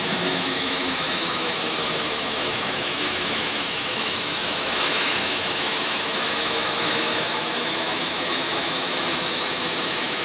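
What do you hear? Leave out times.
CNC plasma tube cutting machine.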